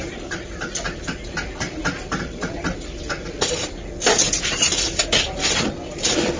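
Stick (arc) welding on steel tube: the electrode crackling and sputtering irregularly, with louder pops from about three and a half seconds in.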